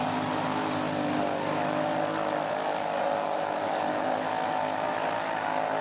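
Several 800-class ATV engines held at high revs together as the machines plow through a water-filled mud pit, a steady, unbroken racket.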